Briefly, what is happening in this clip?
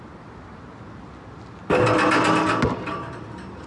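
A basketball on an outdoor court.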